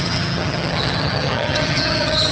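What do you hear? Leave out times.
Live basketball play on a hardwood gym floor: the ball dribbling, sneakers squeaking in short sharp bursts, and players calling out, all echoing in the large hall.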